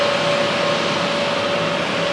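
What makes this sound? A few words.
jet engine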